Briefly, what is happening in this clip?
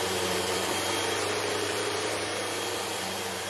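Upright bagless vacuum cleaner running steadily as it is pushed back and forth over a rug, with a thin steady whine over the motor's rush and the level swelling and easing slightly with the strokes.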